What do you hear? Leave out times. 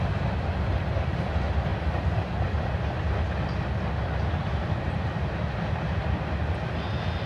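Freight cars of a long mixed freight train rolling past at a distance: a steady, continuous rumble of wheels on the rails, heaviest in the low end.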